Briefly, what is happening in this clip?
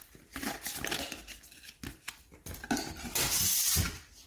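Hands handling a plush wallet and its cardboard hang tag: soft rustles and clicks.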